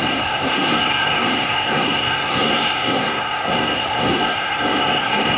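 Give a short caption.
Central Railroad of New Jersey #113 steam locomotive standing with steam up.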